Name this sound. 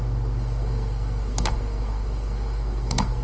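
computer mouse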